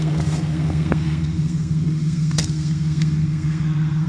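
Vehicle engine idling steadily, with a few light clicks and one sharper tick about two and a half seconds in.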